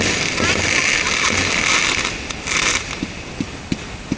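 Aerial fireworks shells bursting: four sharp bangs in the first second and a half, then a few fainter pops.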